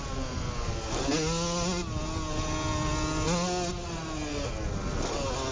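2003 Yamaha YZ125's 125cc two-stroke single-cylinder engine under riding load. It revs up sharply twice, about half a second in and again past the middle, holding each time before the pitch drops back as the throttle eases.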